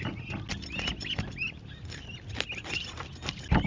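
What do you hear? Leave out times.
Ducks and ducklings calling and peeping.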